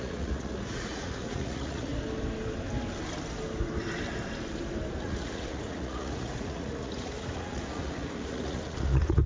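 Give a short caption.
Indoor swimming pool hall ambience: a steady, echoing wash of water movement and distant voices.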